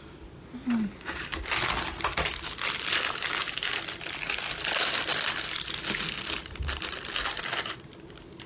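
Plastic bag crinkling and rustling as it is handled, in irregular crackles from about a second in until near the end, loudest around the middle.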